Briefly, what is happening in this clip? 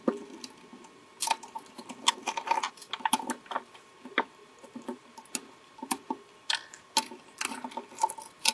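Scattered light clicks and ticks of a screwdriver backing screws out of a plastic radio case, with small knocks from the case being handled.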